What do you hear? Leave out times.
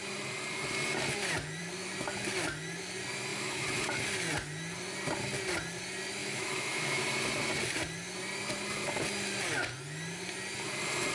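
Electric centrifugal juicer grinding beetroot. The motor's pitch sags and climbs back up again and again as chunks are pressed onto the spinning cutting disc, with scattered knocks and rattles from the pieces.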